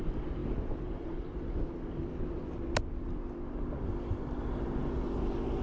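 Motorcycle engine running steadily under wind noise on the microphone, with a single sharp click about three seconds in.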